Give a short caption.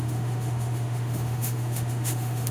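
Chef's knife cutting the rind and eyes off a pineapple on a plastic cutting board: a string of short, crisp scraping cuts. A steady low hum runs underneath and is the loudest sound.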